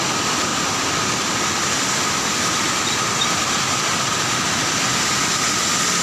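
Swollen river in flood after heavy rain, fast muddy water rushing past a weir with a steady, even rushing noise.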